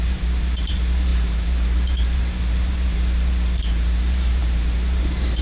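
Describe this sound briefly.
Computer mouse button clicks, each a quick press and release.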